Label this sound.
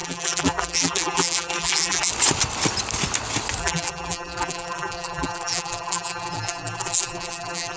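horse hooves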